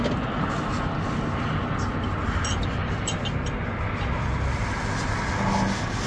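Distant road traffic: a car driving along the road below, heard as a steady low hum, with a few faint clicks.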